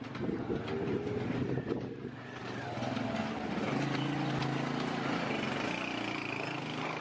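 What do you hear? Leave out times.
Small motor scooter engine running while a box is loaded onto it.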